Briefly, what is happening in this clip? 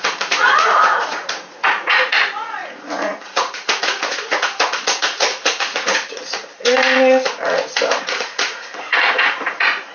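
A deck of tarot cards being shuffled overhand, a rapid run of soft card-on-card clicks, with children's voices calling out now and then.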